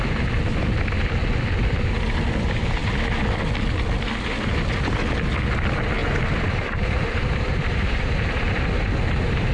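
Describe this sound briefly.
Wind rushing over the microphone, with a steady low rumble from a mountain bike rolling over a dirt trail.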